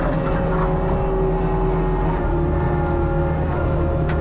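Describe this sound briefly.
ASV RT120 forestry track loader with a Fecon mulching head, heard from the cab: a loud, constant diesel-and-hydraulic drone with steady whining tones.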